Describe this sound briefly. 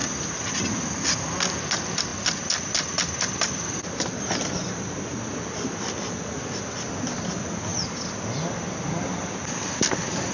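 Split bamboo strips clacking and clicking as they are woven into a mat.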